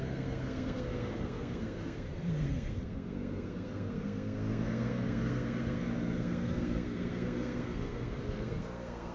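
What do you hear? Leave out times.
Yamaha automatic scooter engine running under way, its pitch rising and falling several times as the throttle opens and closes through a run of curves.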